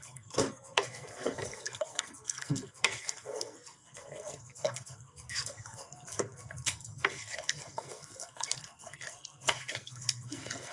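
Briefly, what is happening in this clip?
A spoon stirring marinated chicken in a metal pot.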